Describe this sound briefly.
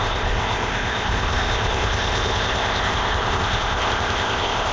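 Small crawler bulldozer's diesel engine running steadily under load as it pushes wet soil.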